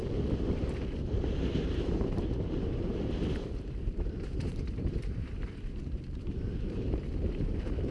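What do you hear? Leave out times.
Wind buffeting an action camera's microphone on a mountain bike descending a dirt trail, with tyre noise and scattered knocks and rattles from the bike over rough ground.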